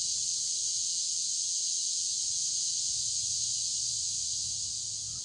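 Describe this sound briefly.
Steady high-pitched insect chorus at dusk.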